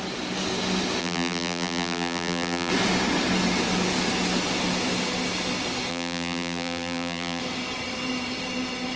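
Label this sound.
freight train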